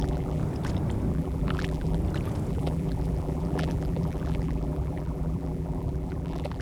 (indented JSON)
{
  "title": "Utena, Lithuania, the last ice - the last ice",
  "date": "2012-03-15 18:15:00",
  "description": "channel at the dam. temperature about 0 degrees of Celsius, evening. The first part of recording is done with contact microphones placed on the tiny ice on the channel bank. The second part is how it sounds in the air. Roaring dam not so far...",
  "latitude": "55.52",
  "longitude": "25.63",
  "altitude": "115",
  "timezone": "Europe/Vilnius"
}